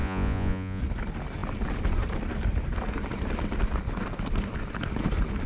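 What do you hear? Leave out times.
Mountain bike descending a loose, rocky gravel trail at speed: a steady rush of wind buffeting the camera microphone, with tyres crunching and the bike rattling over stones in many small knocks.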